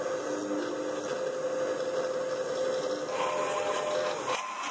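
CNC router spindle running with a steady whine while its tapered bit carves a 3D relief into a wooden board. About three seconds in, the sound shifts, with higher tones coming in.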